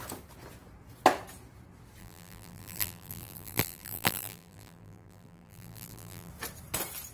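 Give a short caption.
Handling noise: a scattering of sharp clicks and knocks with light shuffling between them.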